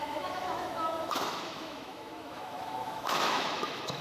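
Badminton racket strikes on a shuttlecock during a singles rally: two sharp hits about two seconds apart, the second louder and followed by a short rush of noise, over voices in the hall.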